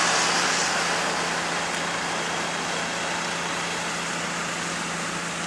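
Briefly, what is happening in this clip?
Road noise inside a moving car: a steady hiss of tyres and wind over a low, even engine hum, easing slightly as the car slows.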